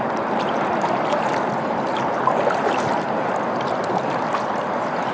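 Steady rush and gurgle of water along a kayak's hull as it glides.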